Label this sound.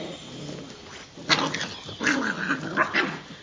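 puppy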